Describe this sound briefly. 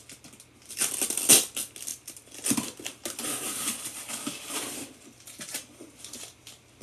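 A mailer package being opened by hand: paper and plastic packaging and bubble wrap crinkling, rustling and tearing in irregular bursts, with soft knocks and short quiet pauses between.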